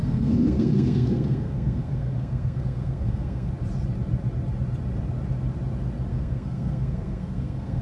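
Steady low engine rumble of slow motorcycle and car traffic, heard from inside a car, with a louder swell about half a second in as a motorcycle passes close by.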